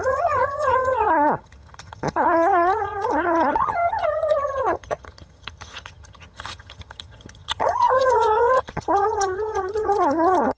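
Ginger kitten eating wet cat food from a metal dish close to a small microphone, making long warbling cries as it eats: three in the first half, two more near the end. Soft wet chewing clicks fill the gaps between them.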